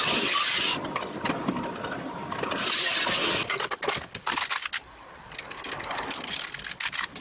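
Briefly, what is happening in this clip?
Workshop sounds of a stainless steel side bumper being fitted to a truck frame: scattered metal clinks, tool clicks and scraping.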